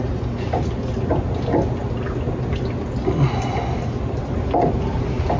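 Scattered light clicks and taps of a brass air-line fitting being turned and threaded by hand onto a fitting stack, the sharpest tap about four and a half seconds in, over a steady low hum.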